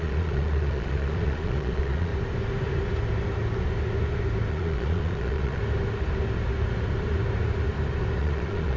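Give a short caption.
Steady cockpit noise of a Learjet 60XR on final approach, gear and flaps down: a low rumble of airflow and its twin Pratt & Whitney PW305A turbofans, with a steady hum running through it.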